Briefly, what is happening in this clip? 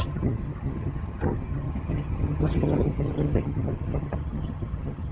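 Wind rushing over the microphone of a moving car, with a low road rumble and scattered crackles.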